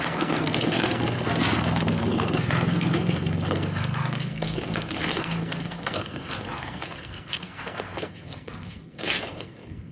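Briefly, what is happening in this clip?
Hard plastic wheels of a child's ride-on toy car rolling and crunching over gritty asphalt as she pushes it along with her feet.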